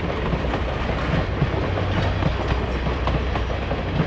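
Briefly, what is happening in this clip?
Baldwin 2-8-2 steam locomotive and its passenger train passing close by.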